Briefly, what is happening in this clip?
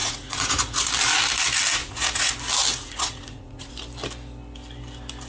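Butter knife sawing through a block of styrofoam.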